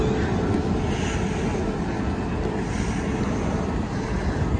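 Class 450 Desiro electric multiple unit pulling away. Its traction motor whine fades out about half a second in, leaving a steady low rumble as the train moves off.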